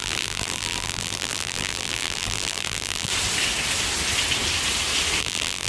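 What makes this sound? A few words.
rain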